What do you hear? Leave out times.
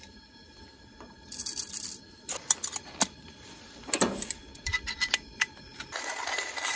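Handling of coffee-making gear, a metal coffee can and a stainless steel hand coffee grinder: scattered light clinks, taps and short scraping rustles.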